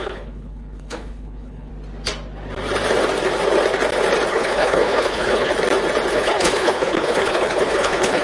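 Lottery ball draw machine starting up about three seconds in, its mixing chamber churning the numbered balls with a steady clattering noise. Before that there is a low hum and two light clicks.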